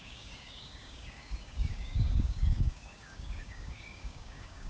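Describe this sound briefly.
Several birds chirping and calling.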